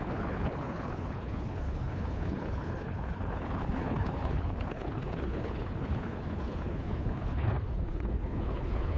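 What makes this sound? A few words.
wind noise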